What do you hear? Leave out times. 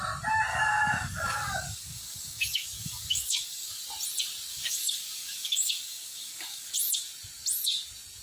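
A rooster crowing.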